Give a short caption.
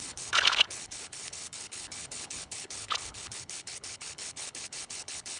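Aerosol spray can hissing as coats of spray paint and clear lacquer go onto a board.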